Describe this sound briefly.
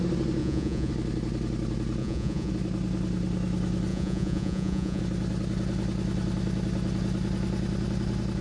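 Cold start of a 2015 Mercedes-Benz G 63 AMG's 5.5-litre biturbo V8.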